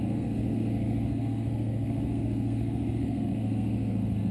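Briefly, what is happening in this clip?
In-car sound of a Formula Offroad buggy's engine at racing revs.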